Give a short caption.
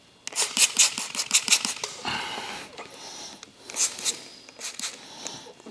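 Trigger spray bottle spritzing solution in short bursts and a squeegee squeaking as it works wet paint protection film down onto a bumper, in irregular clusters of sharp hissing and squeaking.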